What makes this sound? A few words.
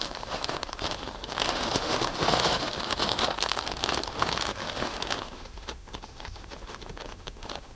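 rustling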